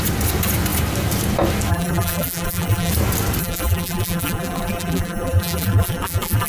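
Pastry brush dabbing sauce onto chicken wings on a foil-lined baking tray: soft wet ticks and foil crinkles, with one sharper tap about a second in, over a steady low hum.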